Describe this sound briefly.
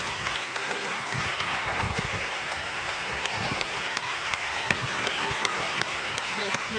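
Congregation applauding.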